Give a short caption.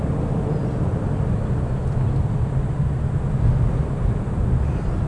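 Steady low rumble with no clear tone, loud throughout.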